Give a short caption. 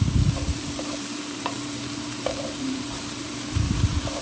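Julienned jicama and carrot stir-frying in a hot pan: a steady sizzle, with wooden chopsticks clicking against the pan as the strips are turned.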